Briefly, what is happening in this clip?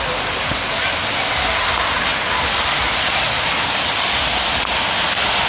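Steady hiss of rain on a wet street, with a few faint ticks.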